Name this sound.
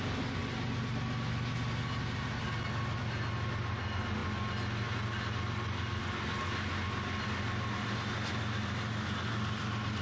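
freight train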